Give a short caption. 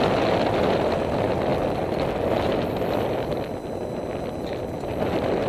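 Steady wind rushing over the camera microphone, an even noise that holds at one level throughout.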